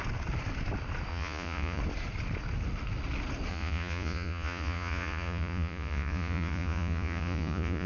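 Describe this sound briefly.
Wind buffeting the microphone of a mountain bike's camera while riding downhill, mixed with the rumble of knobby tyres rolling over dirt and gravel.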